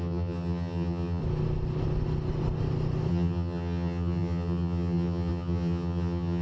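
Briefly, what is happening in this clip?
Aprilia Tuono V4 1100 RR's 65-degree V4 engine heard onboard under way, running at steady revs with wind noise on the microphone.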